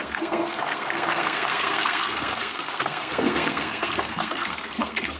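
Balterley Beo Regent Premier toilet flushing: a clunk as the flush lever is pressed, then rushing water for about five seconds that tapers off near the end.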